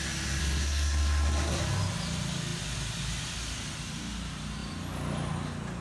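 The small single-cylinder engine of a 1989 Honda H100S motorcycle running, briefly louder about half a second in.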